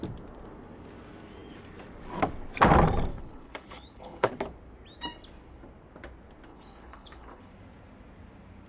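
A few sharp knocks and a heavy thud about three seconds in, followed by several short rising chirps from a bird.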